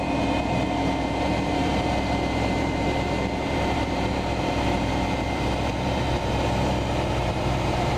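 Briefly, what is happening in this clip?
Large Fendt tractor diesel engines running steadily with a deep, even hum while slurry is transferred between two tankers.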